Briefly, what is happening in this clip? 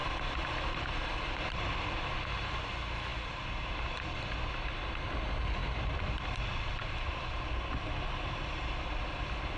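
A motorcycle being ridden on the road: the engine is running under heavy wind rush on the microphone.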